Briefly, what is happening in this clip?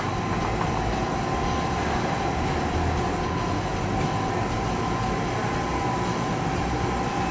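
Steady mechanical hum and rumble of running machinery.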